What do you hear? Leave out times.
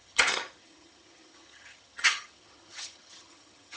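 About half a dozen separate sharp clicks and light knocks.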